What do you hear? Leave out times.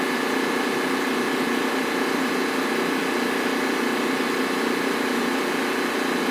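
Steady drone of running machinery in a ship's engine room: an even, unchanging hum with several steady tones held throughout.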